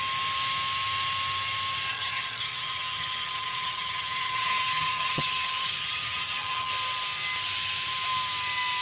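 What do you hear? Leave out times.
Handheld electric rotary tool running at high speed with a steady high whine as its bit cuts into the plastic backing of a helmet ear pad. The plastic melts under the bit rather than cutting cleanly.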